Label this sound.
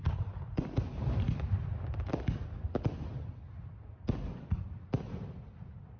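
fireworks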